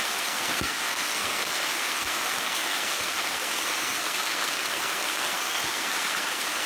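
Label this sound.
ambient noise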